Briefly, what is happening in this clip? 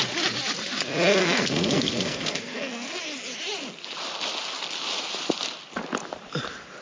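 Irregular rustling and clicking noises, ending in footsteps crunching through dry grass close by.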